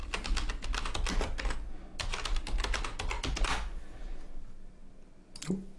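Typing on a computer keyboard: a quick run of keystrokes for about four seconds, then a pause and a single click near the end.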